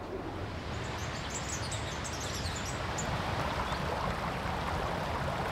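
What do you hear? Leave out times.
Running water from a mountain stream, a steady rush.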